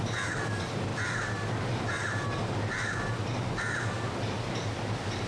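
A crow cawing six times in a steady series, a little under one caw a second, then stopping, over a steady rush of surf.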